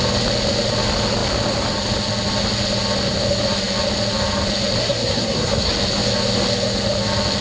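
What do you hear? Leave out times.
Electric motors and propellers of a multirotor drone humming steadily, heard close from its own onboard camera.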